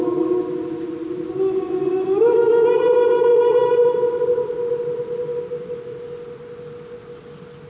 Rue des Ardennes, Saint-Hubert, Belgique - Reverberation under the bridge.
Voice and percussion improvisation by Alice Just.
Water on the right, birds, cars passing under the bridge.
Tech Note : SP-TFB-2 binaural microphones → Olympus LS5, listen with headphones.